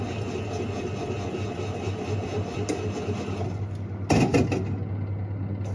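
Retro udon and soba vending machine running with a steady mechanical hum and whir while it prepares a bowl of noodles, then a loud mechanical clunk and a second knock about four seconds in.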